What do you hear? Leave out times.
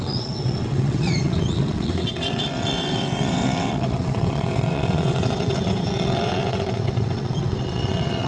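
Busy street traffic and crowd.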